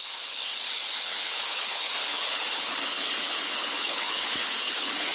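Compressed air hissing steadily through a CIG Weld Easy Cut 35 plasma cutter's torch after the cut, loud enough to be called bloody noisy. A humming tone cuts out just after the start, leaving only the air.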